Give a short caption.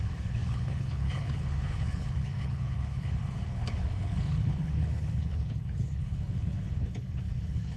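Jeep Cherokee XJ's engine running low and steady as it crawls slowly down a rutted sandy wash.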